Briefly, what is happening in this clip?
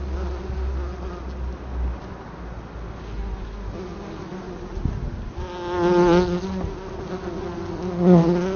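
Bees buzzing as they forage on flowering lavender.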